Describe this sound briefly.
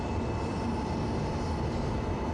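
700 series Shinkansen train moving along the station platform.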